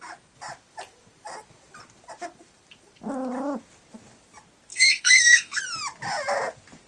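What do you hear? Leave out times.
Three-week-old puppies play-fighting, making small growls and whimpers with many short sounds between.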